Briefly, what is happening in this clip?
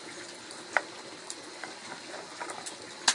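Light clinks and taps of metal kitchenware, a steel plate and cup, scattered over a faint steady hiss.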